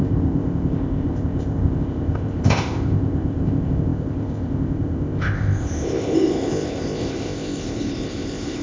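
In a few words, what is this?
helium tank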